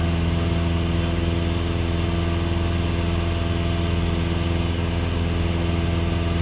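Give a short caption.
Piston engine and propeller of a single-engine light airplane running steadily in flight, heard inside the cockpit: a deep, even hum with a stack of steady higher tones above it.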